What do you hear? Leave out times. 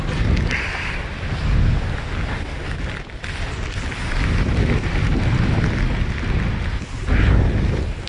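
Strong wind buffeting the microphone in gusts.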